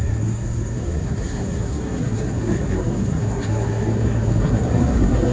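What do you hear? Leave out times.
Open safari truck driving along a bush track.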